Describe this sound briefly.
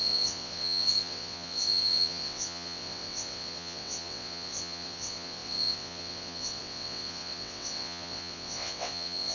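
Insects calling in woodland.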